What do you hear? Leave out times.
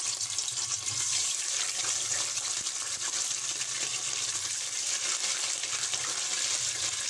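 Pieces of meat sizzling loudly in hot oil in a pressure cooker as they are browned, with a wooden spoon stirring them and knocking faintly against the pot now and then.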